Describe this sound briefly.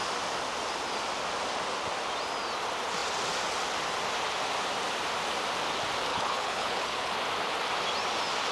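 Steady wash of North Sea surf on a sandy beach, with a juvenile herring gull giving several short, thin, high begging whistles now and then.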